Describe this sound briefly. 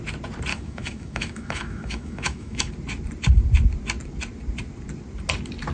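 Small plastic parts of a 1/24-scale RC crawler being handled and fitted together: scattered light clicks and scrapes as the plastic body is snapped back onto the chassis, with a few soft thumps.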